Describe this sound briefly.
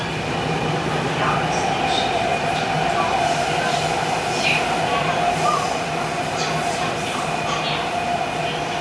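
Taipei MRT Bannan line train running, heard from inside the passenger car.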